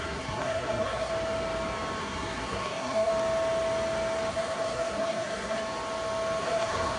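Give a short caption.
Robot vacuum cleaner running: a steady motor whine with a fainter higher tone over fan hiss.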